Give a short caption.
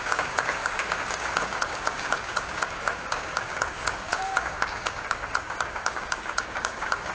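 Theatre audience applauding steadily.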